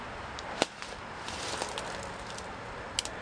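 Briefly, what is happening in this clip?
Dry woody brush stems snapping and crackling as someone forces through a thicket.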